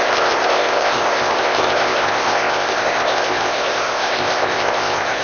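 A steady rushing noise that holds even throughout, with no breaks or changes.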